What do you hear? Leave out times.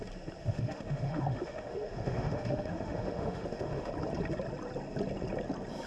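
Scuba breathing heard underwater: a diver's regulator hissing on each breath, with bubbling and gurgling from exhaled air, over steady water noise.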